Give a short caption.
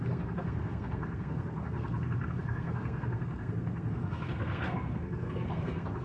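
Sea waves washing on the shore.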